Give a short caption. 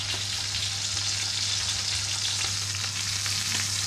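Stuffed, string-tied rolled rabbit saddle searing in hot fat in a pan.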